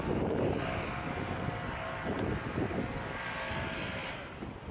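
A steady engine drone with wind rumbling on the microphone; a faint steady hum holds through the middle and the sound dips shortly before the end.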